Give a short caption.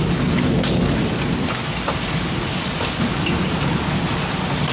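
Steady rain falling.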